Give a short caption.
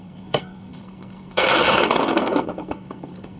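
Peeled garlic cloves tipped out of a stainless mesh strainer onto a paper towel in a steel bowl.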